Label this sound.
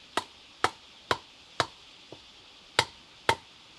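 hand tool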